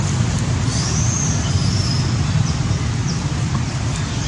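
Steady low outdoor rumble, with a thin high squeal gliding upward for about a second, starting about a second in.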